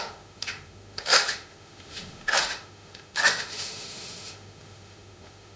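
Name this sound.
match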